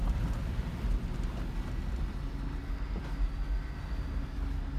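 An off-road 4x4's engine running at low speed over a rough, muddy track, a dense low rumble with irregular jolts and rattles.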